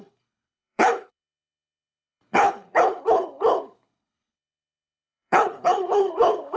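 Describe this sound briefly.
A Labrador barking in quick runs of two to five sharp barks.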